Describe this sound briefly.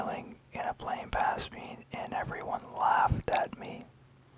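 Whispered speech.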